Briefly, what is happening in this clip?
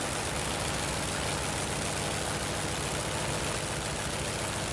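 Curtiss-Wright 18-cylinder radial engine of a pulling tractor running steadily while it warms up just after starting, with a rapid firing beat.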